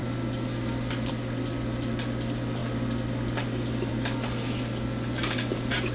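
A quiet, steady low hum with faint, irregularly spaced clicks.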